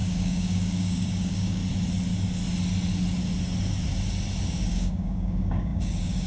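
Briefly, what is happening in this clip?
Avalon Beyond Nova gravity-feed spray gun hissing steadily as it sprays paint, over a steady low hum from the spray booth.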